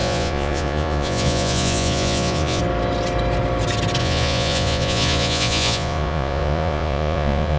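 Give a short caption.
Carrier 2-ton condensing unit running with its newly replaced scroll compressor and condenser fan: a steady mechanical hum with a few steady tones.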